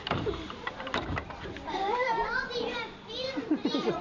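Young children's voices babbling and chattering without clear words, with a few short knocks.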